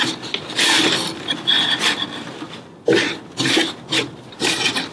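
Rustling and scraping of a fabric crate liner as it is pulled and tucked around the inside of a wooden crate over compost, in short irregular bursts; the loudest is a sharp one about three seconds in.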